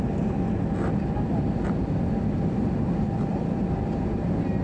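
Steady cabin noise inside an Airbus A320-212 on final approach: a deep rumble of its CFM56 engines and the airflow over the airframe, with a thin steady tone above it.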